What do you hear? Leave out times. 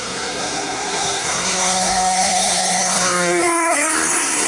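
O.S. Gemini 160 two-cylinder four-stroke model-aircraft engine and propeller running at high throttle in flight. The plane makes a low pass: the sound grows louder and its pitch rises.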